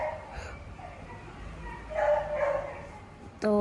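A dog making short, soft vocal sounds twice, once at the start and again about two seconds in. The dog is unwell after a bite from another dog and an injection.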